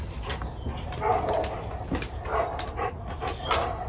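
A dog barking faintly a few times in the background, over light rustling and tapping of paper being handled.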